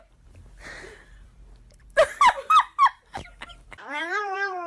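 A few short, loud bursts of a person's voice. Then, about four seconds in, a chihuahua starts a long, steady whine held on one pitch.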